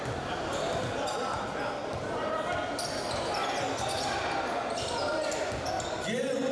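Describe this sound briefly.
Basketball gym ambience in a large, echoing hall: a steady murmur of crowd chatter, with a basketball bouncing on the hardwood court as scattered sharp knocks.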